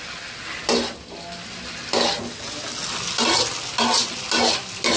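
Fried noodles sizzling in a wok while being stir-fried, the spatula scraping and knocking against the pan about six times, more often toward the end.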